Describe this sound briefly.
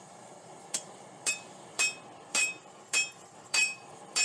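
Hammer striking hot rebar on a Doyle steel anvil.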